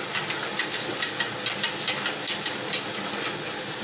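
Wire whisk stirring a thin flour-and-butter roux with water in a stainless steel saucepan, its wires scraping and clicking against the pan in quick, irregular strokes.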